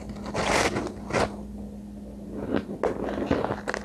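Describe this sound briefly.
Close-miked biting and chewing of refrozen shaved ice: irregular crisp crunches of varying loudness throughout, over a faint steady low hum.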